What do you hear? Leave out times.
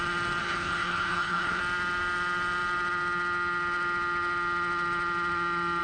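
Kreidler Van Veen 50cc two-stroke racing motorcycle engine held at high revs on the track, its pitch climbing slowly through each gear.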